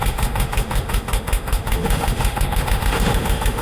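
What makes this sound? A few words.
engine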